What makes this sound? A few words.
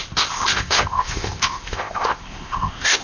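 knocking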